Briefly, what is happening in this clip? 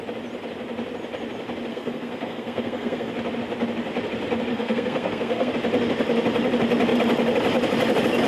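Narrow-gauge steam train with a string of wagons approaching and passing, its wheels clattering over the rail joints.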